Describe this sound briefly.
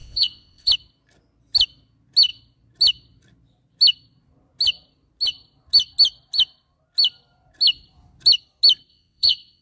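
Caged Javan tesia calling.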